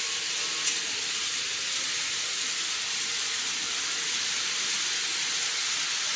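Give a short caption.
KATO N-gauge E233 series model train running on its track.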